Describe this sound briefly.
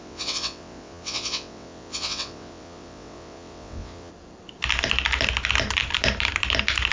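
Typing on a KBDFans Tofu 65 2.0 mechanical keyboard with Alpaca v2 linear switches on an FR4 plate in top mount, DCP Pegaso keycaps, and plate and case foam.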